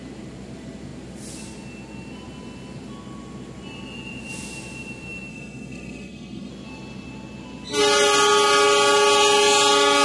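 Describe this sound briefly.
Passenger train rolling slowly past a station platform with a steady low rumble and a few faint squeals and short hisses.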